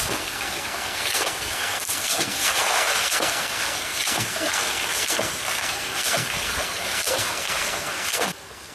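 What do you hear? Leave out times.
Pond water splashing and sloshing.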